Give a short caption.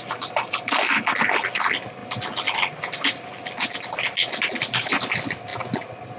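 Thin black plastic bag crinkling and crackling in the hands as it is unwrapped, a quiet, irregular run of crisp crackles that comes in two busier spells.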